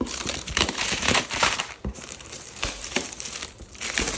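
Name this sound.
plastic wrap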